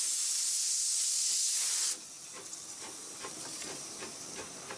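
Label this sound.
steam locomotive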